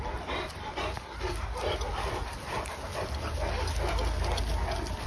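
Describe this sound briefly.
Large Akbash dog panting in quick, repeated breaths.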